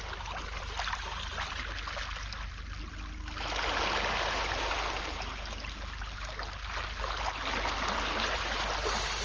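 Steady rushing of fast-flowing seawater, growing fuller and louder about three and a half seconds in.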